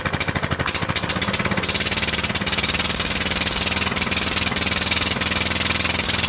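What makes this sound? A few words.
lawn mower engine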